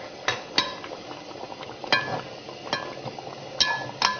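Meat sizzling as it fries in oil in a kazan, being turned so the other side browns. A metal skimmer clinks and rings against the pot about five times.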